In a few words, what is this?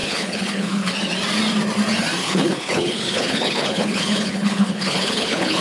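RC truck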